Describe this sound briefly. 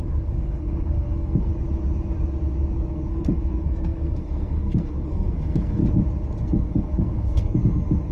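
TGV high-speed train running on the line, heard from inside the passenger cabin: a steady low rumble with a hum, and irregular low knocks and a few sharp clicks from the carriage and track.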